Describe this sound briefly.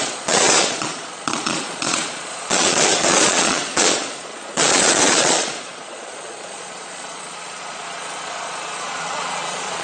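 Ardi Showbox Fascination, a pre-fused single-ignition firework cake, firing.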